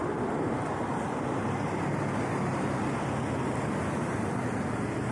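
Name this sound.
traffic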